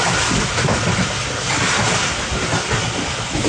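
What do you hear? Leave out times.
Pakistan Railways passenger train running at speed, heard from inside the coach: a steady rumble of wheels on the rails broken by frequent, irregular clacks and knocks.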